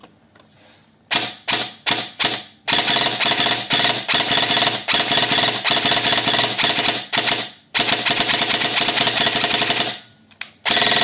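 G&G ARP9 airsoft electric gun firing: about four single shots, then two long full-auto bursts with a short break between them, then one more shot and a short burst. It is being test-fired with a spacer on the spring guide meant to give the piston more push, which the owner finds did not work.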